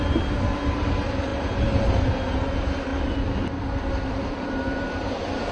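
A heavy engine running steadily: a low rumble with a faint steady hum over it.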